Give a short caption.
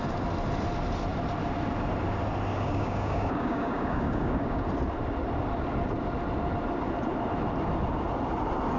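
Juiced HyperScrambler 2 e-bike on the move: steady wind and road noise from riding, with a faint steady whine throughout that is typical of its hub motor under power.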